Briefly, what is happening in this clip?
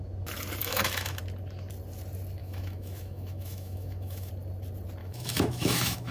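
Chef's knife cutting vegetables on a plastic cutting board. A slicing stroke runs along a long green stalk.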